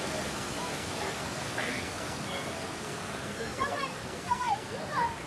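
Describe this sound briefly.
Steady rush of water at a crowded swimming pool.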